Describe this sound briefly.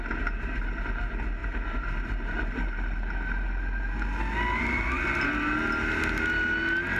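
A dirt-track race car's engine heard from inside the cockpit, running loud and steady.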